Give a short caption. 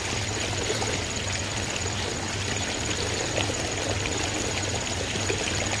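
Steady trickle and splash of water in an aerated koi pond, over a low steady hum.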